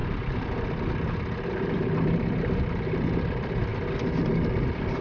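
Outboard motor running steadily at cruising speed as an aluminium fishing boat moves across the water, with an even hiss of water and wind beneath a low steady hum.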